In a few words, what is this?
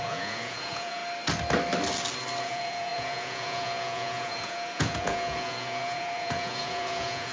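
vacuum cleaner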